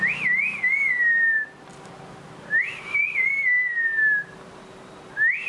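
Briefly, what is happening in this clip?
Whistling.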